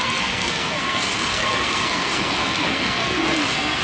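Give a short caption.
Crowd ambience: many people talking indistinctly at a distance over steady city background noise.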